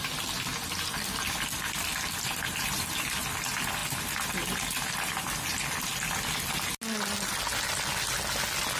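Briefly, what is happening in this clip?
Chicken pieces sizzling as they fry in hot oil in a pan.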